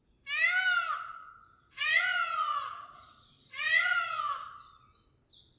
Sound effects > Animals
Peacock call
call, spooky